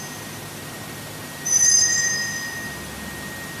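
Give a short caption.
Altar (Sanctus) bell rung at the elevation during the consecration of the Mass.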